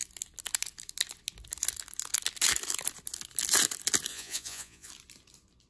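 Foil wrapper of a hockey trading-card pack being torn open and crinkled by hand, with the loudest crackles about two and a half and three and a half seconds in, then quieter as the cards come out.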